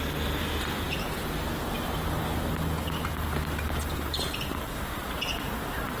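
Lull between tennis points on an outdoor hard court: scattered light taps, footsteps and a few short squeaks, over a steady low hum.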